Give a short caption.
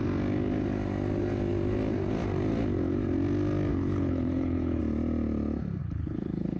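Dirt bike engine running hard under load, its pitch rising and falling repeatedly as the throttle is opened and rolled off.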